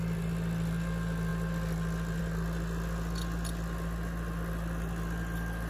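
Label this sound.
diesel engine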